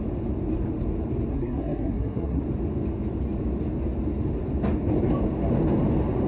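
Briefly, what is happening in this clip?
Copenhagen Metro driverless electric train heard from inside the car, rumbling steadily on the rails while its motor whine, in several tones, falls in pitch as it slows into an underground station.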